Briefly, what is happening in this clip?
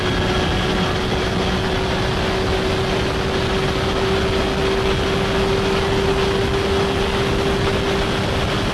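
Motorcycle engine accelerating hard through the gears.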